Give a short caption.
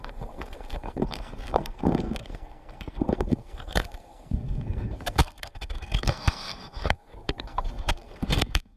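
An octopus's arms and suckers gripping and working over a GoPro's underwater housing: irregular knocks, clicks and scrapes against the case, with a steadier water noise in the quieter stretch between.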